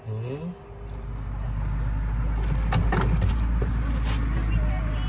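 Golf cart riding along a sandy road: a steady low rumble, with a quick cluster of rattles and clicks about three seconds in.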